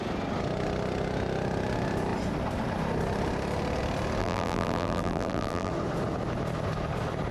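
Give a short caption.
Go-kart engine running, its pitch rising and falling again and again as the kart speeds up and slows, over a steady rushing noise.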